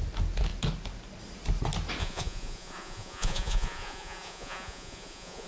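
Computer keyboard typing: faint, scattered keystrokes in a few short bursts.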